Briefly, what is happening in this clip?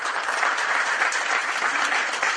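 Audience applauding: many hands clapping at once, starting abruptly and holding steady.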